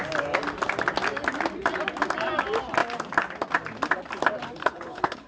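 Spectators clapping in scattered, uneven claps, with several people talking among them.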